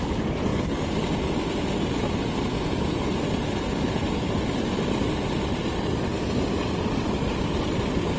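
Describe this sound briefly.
Steady rushing of water pouring out of a concrete spillway pipe into a creek pool, an unbroken, even noise.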